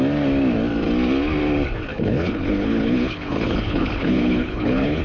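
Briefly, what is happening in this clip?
Two-stroke enduro motorcycles, a KTM EXC and a Kawasaki KDX, revving up and down as they climb a dirt track.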